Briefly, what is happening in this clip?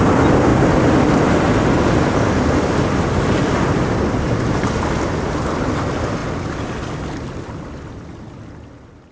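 Wind buffeting the microphone over rushing water and the wash of a small fishing boat's wake as it speeds past.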